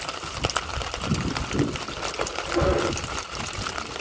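Light drizzle falling on the sea around a small boat: a steady hiss dotted with many small ticks of drops, with low rumbles underneath.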